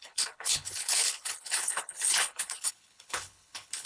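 A quick, irregular run of loud knocks, thuds and scrapes.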